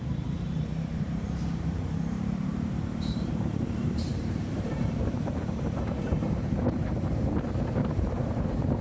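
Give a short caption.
Bajaj CT100's single-cylinder four-stroke engine running steadily as the motorcycle rides along, with wind noise on the microphone.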